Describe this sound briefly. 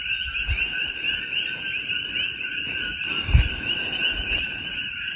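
Dense, unbroken evening chorus of many small calling frogs, a constant layer of rapid chirps.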